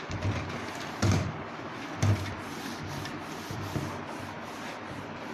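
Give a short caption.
Cloth duster rubbing over a whiteboard as it is wiped clean, with three knocks on the board.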